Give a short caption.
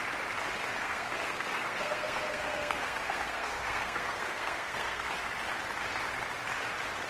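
Audience applauding.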